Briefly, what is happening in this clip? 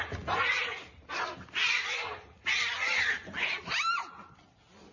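Cats fighting: yowling and screeching in repeated bursts.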